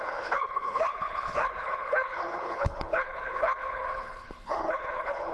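Several small dogs barking and yapping over one another, a fresh bark about every half second.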